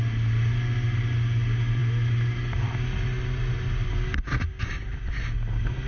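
Two-stroke twin-cylinder snowmobile engine running steadily at low speed, with a couple of brief knocks about four and a half seconds in.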